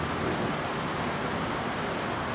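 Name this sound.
thunderstorm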